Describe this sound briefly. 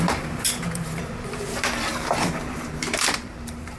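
Scattered sharp clicks and knocks at an irregular pace, with a steady low hum underneath.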